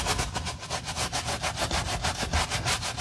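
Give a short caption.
Wooden-handled bristle brush scrubbing a lathered canvas sneaker in fast back-and-forth strokes, inside the shoe and along its rubber sole.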